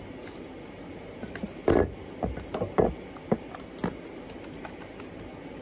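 Scattered light clicks and taps of a cockatiel moving about among ceramic dishes on a table. The sharpest comes about two seconds in, with another a second later.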